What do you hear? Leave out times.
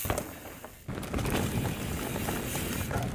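Mountain bike rolling fast over dirt singletrack: the tyres give a steady rumbling crunch, with frequent rattles and knocks from the bike and chain over bumps.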